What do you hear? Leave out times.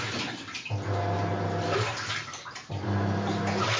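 Toshiba Star Crystal Drum 5 kg washing machine in its wash cycle.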